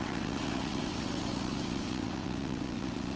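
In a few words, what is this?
blank pistol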